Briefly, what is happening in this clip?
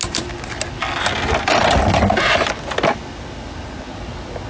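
Handling noise around a plastic upright vacuum: a string of sharp clicks and knocks.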